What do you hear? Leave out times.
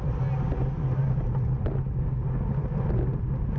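Steady wind and road rumble rushing over the microphone of a camera carried on a racing bicycle at speed, with scattered short clicks.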